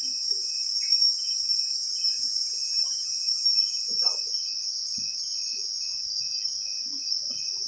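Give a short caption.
Insects chirping.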